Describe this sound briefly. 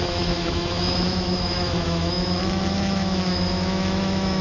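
Blade 350 QX3 quadcopter's four brushless motors and propellers buzzing in flight, heard close up from the camera mounted on its frame.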